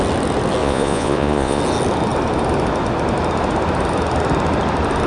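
Shallow river water rushing over a riffle, a steady wash of white water.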